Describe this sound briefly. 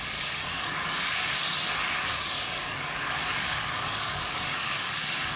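Gulfstream business jet's two tail-mounted turbofan engines running at taxi power as it taxis, a steady rushing hiss with a thin high-pitched whine over it.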